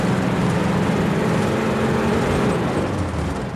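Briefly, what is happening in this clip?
Bus engine running with road and wind noise, heard from inside the moving bus.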